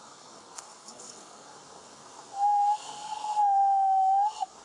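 Whistle of a 16 mm scale live-steam garden railway locomotive: a short toot, then a longer blast of about a second, each with a breathy steam hiss.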